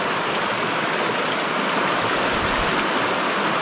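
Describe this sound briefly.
River water rushing steadily over rocks, a continuous even hiss and gurgle.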